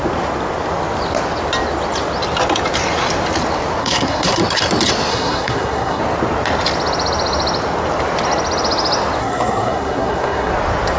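Metal fork clinking and scraping in a metal camp bowl while eating, a few sharp clinks with a quick cluster about three and a half to four and a half seconds in, over steady outdoor background noise. Midway a bird gives two short high trills, then a brief high chirp.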